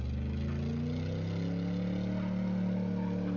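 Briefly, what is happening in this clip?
Hot rod's engine idling with a low pulsing rumble.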